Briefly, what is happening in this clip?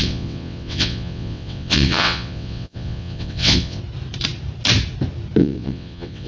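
Spring-powered, slide-action Lego brick pistol being racked and fired over and over.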